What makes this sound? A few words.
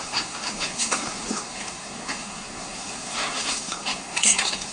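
handling noise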